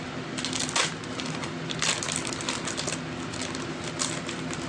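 Small plastic aquarium decorations being handled, with a few sharp clicks and crinkling. The loudest click comes about a second in and more follow around two seconds in and near the end, over a steady low hum.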